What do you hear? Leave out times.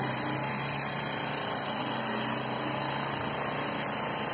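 REMET F3-175 tractor-mounted forestry mulcher running steadily, its tractor engine under load while the rotor shreds willow stems and brush.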